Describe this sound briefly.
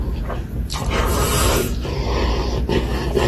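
Spaghetti being slurped into the mouth.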